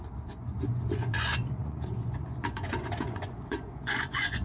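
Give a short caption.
Hands working the metal burner parts and cotton wick of a Perfection 1550 kerosene heater as the wick is fitted. Scattered light clicks and short rubbing scrapes.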